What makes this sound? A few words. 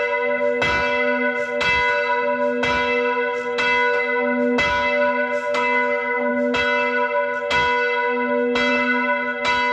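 church bell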